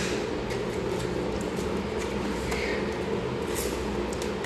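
Metal putty knives scraping and squelching through a stiff mound of epoxy grout on a tile floor as it is mixed, with a few faint scrapes and taps, over a steady low hum.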